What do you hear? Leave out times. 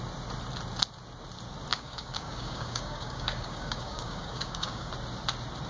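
Burning house fire crackling, with irregular sharp pops over a steady rushing noise.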